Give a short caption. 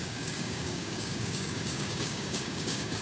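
Freight train tank cars rolling past close by, the wheels clattering over the rail joints in a steady clickety-clack over a continuous rumble.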